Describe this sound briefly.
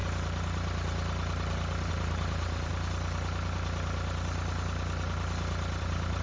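Farm tractor engine running steadily while driving, heard from the seat.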